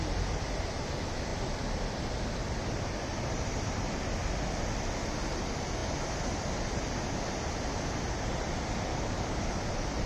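Steady rushing roar of a rain-swollen mountain stream pouring over a roadside weir and flowing across the road.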